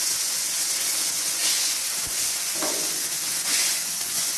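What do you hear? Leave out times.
Beef mince smash-burger patties sizzling steadily on a hot Char-Griller flat iron griddle, with a few brief scrapes and knocks of a metal spatula on the griddle plate as they are pressed and turned.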